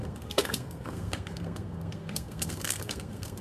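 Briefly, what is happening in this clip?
Paper and plastic packaging crinkling and rustling as it is handled.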